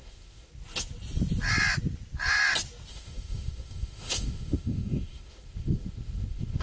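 Bundles of harvested rice stalks beaten by hand against a wooden threshing log, four sharp thwacks a second or two apart with the rustle of straw and shaken grain between them. A bird calls harshly a few times in between.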